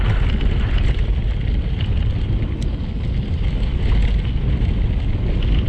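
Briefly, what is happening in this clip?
Wind buffeting the microphone of a camera moving along a gravel forest track: a steady low rumble with a constant hiss over it.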